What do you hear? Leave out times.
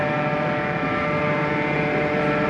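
Steady electric hum of shipyard haulage machinery: rail-mounted electric winch units hauling the submarine out along the rails, over a hiss of machinery noise.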